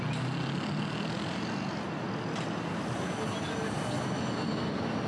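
Street traffic noise from passing road vehicles, steady throughout, with people's voices in the background.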